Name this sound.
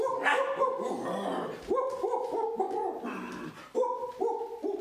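dog-like calls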